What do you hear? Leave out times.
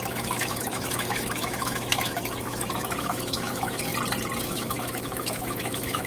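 Aquarium water trickling and dripping steadily, with many small splashes, over a steady low hum.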